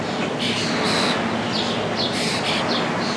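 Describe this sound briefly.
Wild birds chirping and calling over and over in quick short notes, with a steady low hum underneath.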